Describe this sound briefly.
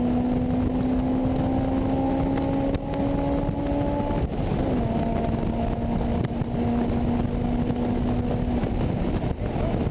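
Honda S2000's four-cylinder engine heard from inside the open cockpit, its pitch climbing steadily as it pulls up through the revs.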